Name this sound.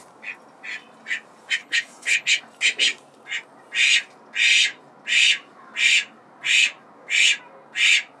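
duck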